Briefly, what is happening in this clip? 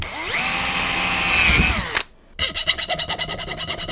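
Cordless drill boring holes in an aluminium plate.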